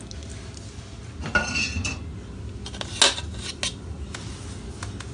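A spoon and bowl scraping and clinking against a glass baking dish. There is a scrape with a brief squeak about one and a half seconds in, then one sharp clink, the loudest sound, about three seconds in.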